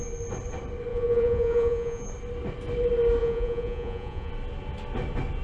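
Joshin Electric Railway 7000 series electric train running between stations, heard from inside the car: a steady rumbling drone with a few rail-joint clicks. Twice near the start a brief high squeal comes from the wheels.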